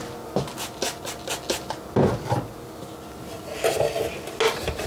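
Hands handling a small plastic diskette holder: scattered light ticks, a sharp click about two seconds in and another near the end, and a cloth rubbing inside the plastic case as grime is wiped out.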